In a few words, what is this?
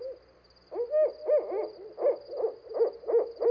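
owl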